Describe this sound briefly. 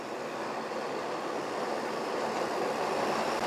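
Tractor clearing snow with a front-mounted diagonal plough as it approaches: a dense rush of engine noise and snow being pushed and thrown off the blade, growing louder as it nears.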